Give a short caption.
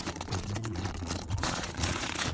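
Plastic bag of Lego pieces crinkling as the pieces are shaken out and tumble onto carpet, with many small clicks of plastic bricks knocking together.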